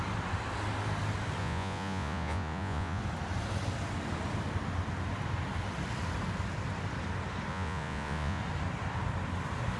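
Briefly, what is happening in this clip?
Steady road traffic noise: cars and other vehicles running along a multi-lane road, with a constant low rumble.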